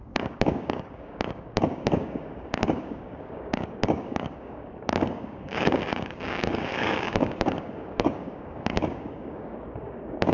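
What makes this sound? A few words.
firework cake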